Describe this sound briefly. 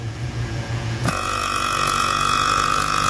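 GISON GP-7000R mini pneumatic air hammer, rated 7,000 blows per minute, running with a pointed chisel against a stone slab as a fast, even buzzing hammer.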